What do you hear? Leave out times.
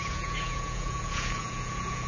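Steady outdoor insect drone.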